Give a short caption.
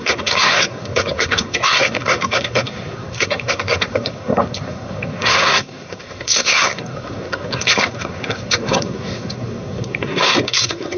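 Eating noodle soup: wooden chopsticks and a wooden ladle clicking and scraping against ceramic bowls, with the chewing and slurping of thin wheat noodles in irregular short bursts.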